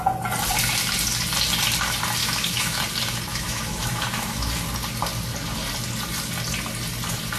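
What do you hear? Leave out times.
Diced onion sizzling in hot oil in a nonstick frying pan, stirred with a spatula.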